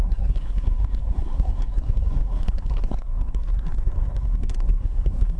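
Car cabin noise while driving over a dirt road: a steady low rumble from the engine and tyres, with frequent short clicks and rattles.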